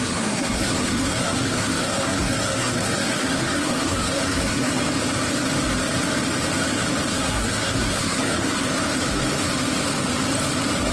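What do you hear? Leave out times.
Pot of fish soup boiling on the stove, a steady hiss and bubbling with soft irregular low thuds, while it is skimmed with a mesh strainer.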